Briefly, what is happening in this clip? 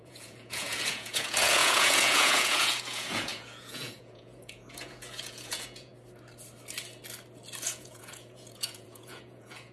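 Close-miked eating of tortilla chips.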